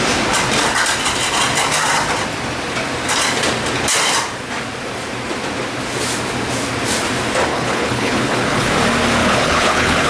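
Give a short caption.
A metal spoon scraping and clinking against stainless steel bowls as batter and meat filling are scooped, with scattered short clinks, over a steady background hum and rumble.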